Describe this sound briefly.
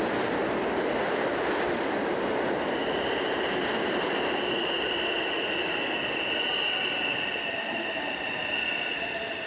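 Tsukuba Express electric train pulling into the underground platform: a loud rush of wheels and air with high steady whines. A lower motor tone slides down in pitch and the noise eases off as the train slows.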